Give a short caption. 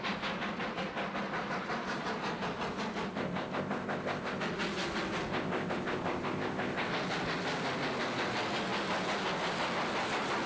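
Steam locomotive hauling a passenger train, its exhaust beating hard in quick, even succession.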